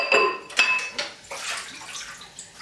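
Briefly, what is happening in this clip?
Dishes being washed by hand in a kitchen sink.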